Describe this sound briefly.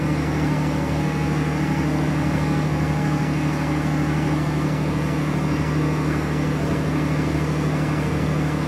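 Steady drone of running ship's engine-room machinery.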